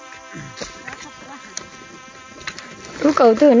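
A flying insect, a fly or bee, buzzing close to the microphone, loud from about three seconds in, its pitch wavering up and down as it moves.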